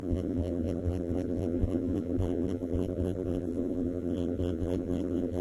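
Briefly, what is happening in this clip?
Small paintbrush dabbing short strokes of paint onto a canvas.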